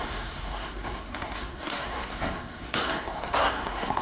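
Two people grappling at close quarters: feet shuffling on the floor and clothing rustling, with a sharp tap about three seconds in and a louder scuffle just after it.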